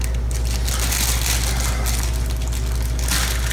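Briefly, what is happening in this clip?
Thin clear plastic bag crinkling in bursts as it is worked loose and pulled off a statue's head by hand, over a steady low hum.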